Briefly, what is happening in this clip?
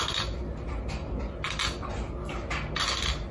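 Light clicks and taps of small game pieces being handled and set down on a tic-tac-toe board, a dozen or so scattered, irregular clicks.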